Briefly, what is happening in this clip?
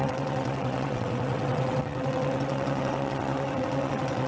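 Massey Ferguson tractor engine running steadily as the tractor drives, heard close up from the driver's seat, with a steady whine over the engine note.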